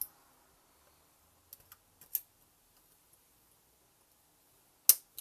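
Scattered sharp clicks and taps of a hobby knife cutting plastic model-kit parts off their sprue on a cutting mat, a few single clicks and then a quick cluster near the end, the loudest of them there.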